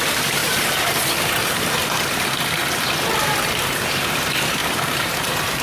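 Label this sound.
water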